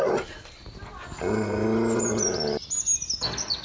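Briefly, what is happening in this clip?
Animal calls.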